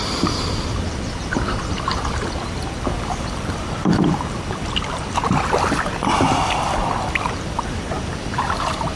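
Kayak paddling on calm water: soft splashes and drips from the paddle strokes, with scattered knocks. The loudest knock comes about three and a half seconds in, and a few lighter ones follow.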